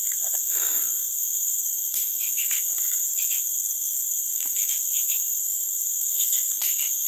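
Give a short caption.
Steady, high-pitched chorus of insects in tropical forest, an unbroken drone sitting on several fixed pitches. A few sharp clicks stand out over it.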